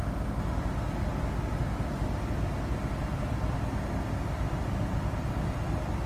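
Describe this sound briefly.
Steady low rumble and hiss inside an MTR M-Train carriage standing at a station platform. No traction whine rises or falls, so the train is not moving.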